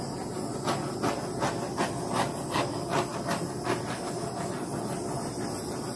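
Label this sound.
torch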